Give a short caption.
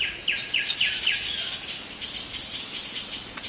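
Forest ambience: a steady high insect drone.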